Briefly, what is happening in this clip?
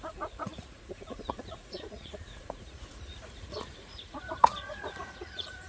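Chickens clucking.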